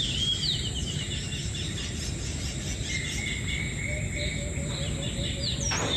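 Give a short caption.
Outdoor evening ambience: many birds chirping and calling with short repeated trills, over a steady high insect hum and a faint low background rumble.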